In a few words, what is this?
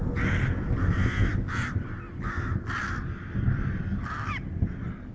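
crow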